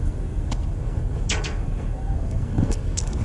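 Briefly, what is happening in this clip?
Outdoor ambience on a crowded fishing pier: a steady low rumble with indistinct chatter of other anglers and scattered short clicks.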